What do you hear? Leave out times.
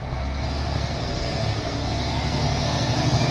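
2011 Scania P360 tipper's nine-litre five-cylinder diesel engine running as the truck drives.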